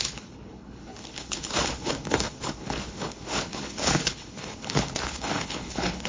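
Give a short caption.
Parchment paper crinkling and rustling as it is handled around a Dutch oven.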